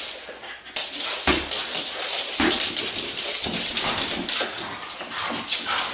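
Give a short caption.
French bulldog whining while it plays at a large ball, with many quick clicks and scuffs from its claws and feet on a wooden floor.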